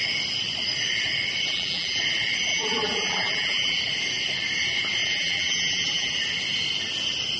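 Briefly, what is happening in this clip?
Borneo rainforest ambience: a steady, high-pitched drone of insects and cicadas.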